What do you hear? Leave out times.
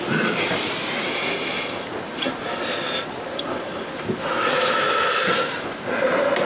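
A person breathing heavily through the nose close to the microphone, several long breaths, some with a faint whistle.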